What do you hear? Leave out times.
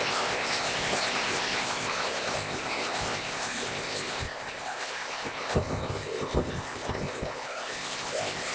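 Heavy rain driven by strong wind: a steady, dense rushing noise of a downpour and gusts.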